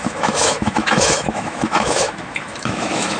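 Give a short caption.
Close-miked eating and handling noises.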